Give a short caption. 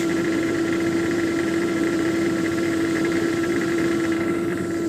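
An electric motor of a workshop machine running with a steady hum.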